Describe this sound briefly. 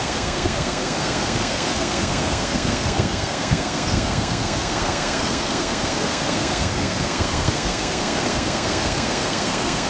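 Wide waterfall pouring over a rock ledge into a plunge pool: a steady, even noise of falling water.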